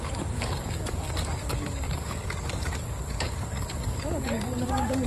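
Outdoor ambience: a low steady rumble with scattered light clicks, and faint voices of people talking, clearest near the end.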